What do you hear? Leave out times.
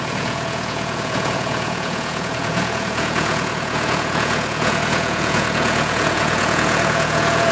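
Tractor engine running steadily while a tractor-mounted rotary mower cuts grass, growing louder as the tractor comes closer.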